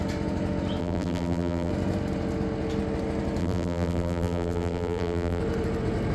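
Leaf blower running steadily at a constant speed, blowing air onto charcoal in a fire pit to fan it alight fast.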